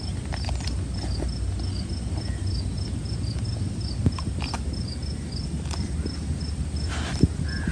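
An insect chirping steadily in a short, high, fast-repeating pattern, about four chirps a second, over a low steady rumble. A few sharp clicks and a short wet smack near the end come from biting and chewing juicy cashew apples.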